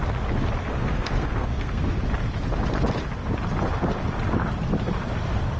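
Wind buffeting the microphone over an enduro mountain bike riding down a rough trail. Tyres roll on dirt and stones, and the bike gives frequent small knocks and rattles.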